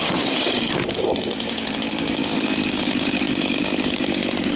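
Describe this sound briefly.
STIHL MS251 two-stroke chainsaw revving up and cutting at full throttle through a dead tree trunk, its pitch sagging now and then under load.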